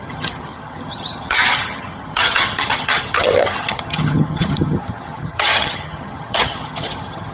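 A scattering of sharp knocks and clatters, a handful of separate hits spread over several seconds, with a brief low rumble in the middle.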